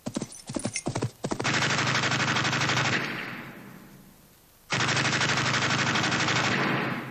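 Light machine gun firing: a few separate shots, then a sustained burst of about a second and a half that dies away in an echo, then a second burst of nearly two seconds near the end that fades the same way.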